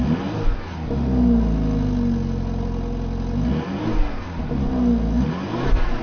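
BMW F30 328i's 2.0-litre turbocharged four-cylinder idling and revved three times, each rev rising and falling back to idle, heard at the twin tailpipes of the stock exhaust with its muffler and resonator still fitted. It isn't too loud.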